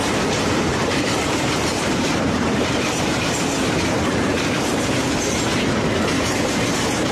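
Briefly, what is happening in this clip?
Covered freight wagons of a passing train rolling by close, wheels clattering rhythmically on the rails.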